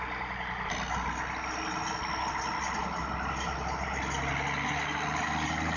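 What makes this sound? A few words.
baler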